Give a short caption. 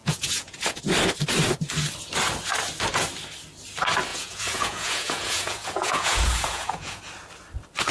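A sheet of paper being handled and folded by hand: irregular crisp rustles and creasing clicks.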